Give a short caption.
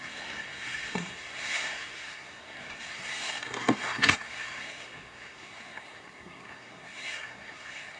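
Wind on the microphone and choppy water splashing around a small boat in a steady wash.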